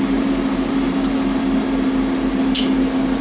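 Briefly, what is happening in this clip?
Steady electric hum of a running kitchen appliance.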